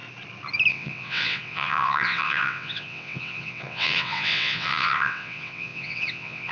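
Rhesus macaques giving short squeals and chirping calls, a few of them in quick bursts, over a steady high-pitched drone.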